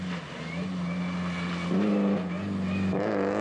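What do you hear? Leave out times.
Subaru Impreza WRX STI rally car's turbocharged flat-four engine at full throttle through the gears, its pitch repeatedly rising and dropping at each gear change, in several short passes cut together.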